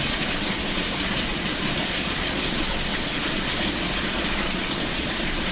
Hooke, Dorset, UK - Hooke Park Wood, stream
Hooke Park is a 350-acre working forest in Dorset, south west England, that is owned and operated by the Architectural Association.
4 November 2013